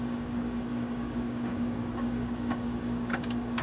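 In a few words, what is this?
wire handling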